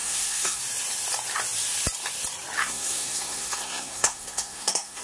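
Chicken pieces sizzling as they fry in hot oil and spice paste in a large pot on high flame, stirred, with a few sharp knocks against the pot.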